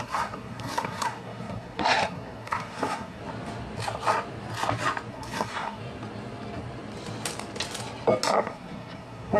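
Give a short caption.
Serrated kitchen knife cutting green bell pepper on a wooden cutting board.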